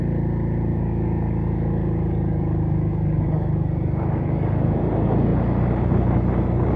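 Motorcycle engine running steadily under load as the bike climbs a narrow road, heard from the rider's seat. A rougher, noisier layer joins about halfway through.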